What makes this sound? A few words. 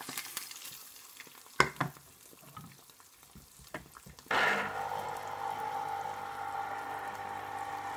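citrus juicer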